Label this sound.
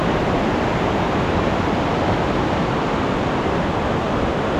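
rain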